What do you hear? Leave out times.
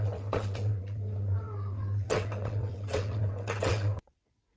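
Plastic ball-track cat toy clattering as kittens bat at it: irregular clicks and knocks of balls and paws on the plastic tracks over a steady low hum.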